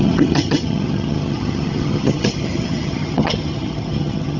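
Hand hammer tapping on wood on a door panel: three quick knocks about half a second in, two more a little past two seconds, and two near the end, over a low steady hum.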